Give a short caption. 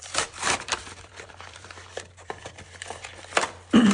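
Packaging crinkling and tearing in irregular rustles and clicks as a figure is unwrapped.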